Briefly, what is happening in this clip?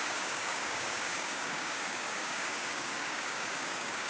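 Water pouring down a concrete dam spillway, a steady, even rushing.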